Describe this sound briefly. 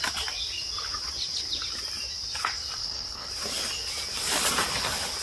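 Insects keep up a steady high-pitched drone, with a few sharp clicks.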